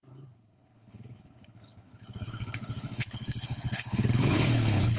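A small motorcycle engine putters closer, getting steadily louder, then runs loud close by near the end as the bike pulls up.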